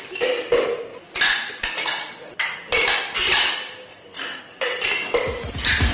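A string of about ten sharp clinks at uneven intervals, each ringing briefly, as of hard objects struck together.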